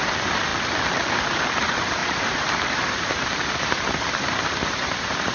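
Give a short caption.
Heavy typhoon rain falling on wet pavement, a dense steady hiss with many close drop hits.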